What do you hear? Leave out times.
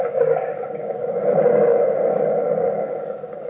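Radio-drama vocal effect of an invisible beast moaning and sobbing as it struggles.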